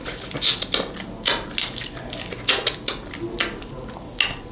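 Snow crab leg shells being cracked and snapped open, a string of about eight sharp, irregular cracks.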